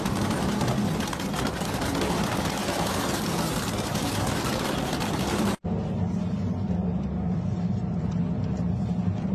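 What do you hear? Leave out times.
Twin-shaft industrial shredder tearing apart a motorcycle: continuous loud grinding, cracking and crunching of metal and plastic.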